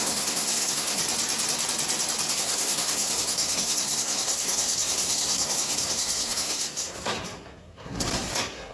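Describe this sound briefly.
Automatic chain-link fence weaving machine running, a fast, even mechanical rattle as it weaves wire into mesh.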